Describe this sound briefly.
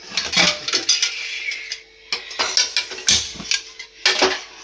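Metal clanks and clattering from an aluminium pressure cooker being handled on a gas stove, about five or six sharp knocks spread out.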